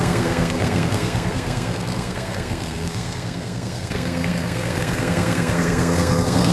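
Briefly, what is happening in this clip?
Briggs & Stratton single-cylinder engine on a walk-behind lawn mower running steadily while cutting grass, its level rising and falling as the mower is pushed along.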